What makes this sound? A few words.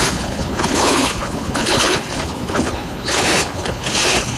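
footsteps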